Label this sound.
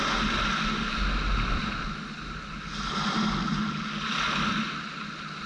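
waves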